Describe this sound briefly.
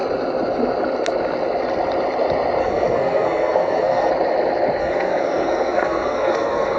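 Muffled underwater water noise picked up by a submerged camera: a steady churning rush.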